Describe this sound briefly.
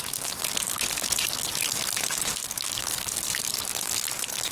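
Snowmelt dripping from the eaves of a thatched roof onto wet stones and gravel: a dense, steady patter of many drops.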